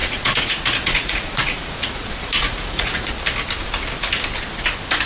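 Someone typing on a computer keyboard: a run of faint, irregularly spaced keystroke clicks.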